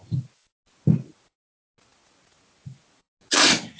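Dead silence on a video-call microphone with a few faint, brief sounds, broken near the end by one short, sharp burst of breath into the microphone.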